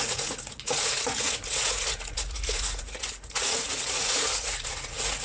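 Small clear plastic coin bags crinkling as they are handled, with a few sharper clicks among the crinkling.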